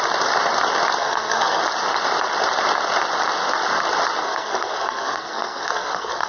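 An audience applauding: many hands clapping together in a steady patter.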